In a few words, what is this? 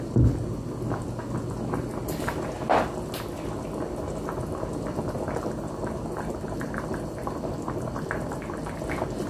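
boiling soup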